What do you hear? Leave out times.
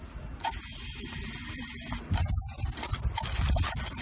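Paw-pedal dog water fountain on a garden hose spurting as a German Shepherd steps on it.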